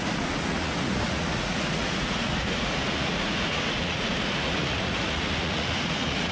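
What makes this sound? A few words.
waterfall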